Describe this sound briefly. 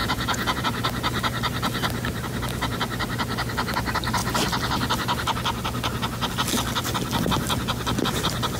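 A small terrier-type mother dog panting fast and steadily while in labour, as the next puppy in its amniotic sac is being delivered.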